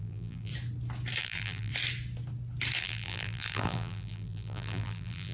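Pepper grinder grinding peppercorns: several short bursts of crunching as its top is twisted.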